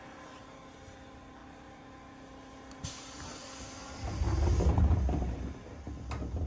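A train's push-button passenger door closing: a sharp hiss of compressed air about three seconds in, then a loud low rumble as the door slides shut and a couple of knocks near the end. A steady hum from the standing train runs underneath before the door moves.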